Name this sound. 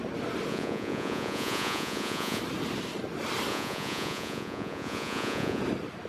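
boat wake water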